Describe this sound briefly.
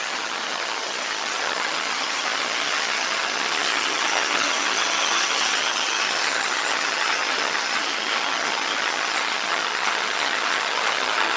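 Märklin model freight train, a DB class 44 locomotive pulling refrigerator wagons, running on metal M-track.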